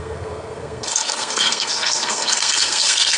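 Manual toothbrush scrubbing teeth with quick back-and-forth strokes. It starts about a second in and stops just before the end.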